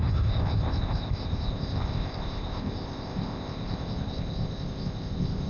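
The low rolling echo of a large aerial firework shell's burst, fading away over the first two seconds, over steady chirping of insects that pulses evenly and continues on its own.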